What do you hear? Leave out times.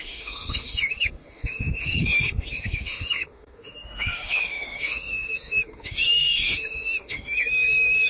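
Peregrine falcon chicks giving high begging calls over and over, one call straight after another, while being fed prey, with a few dull thumps from the feeding.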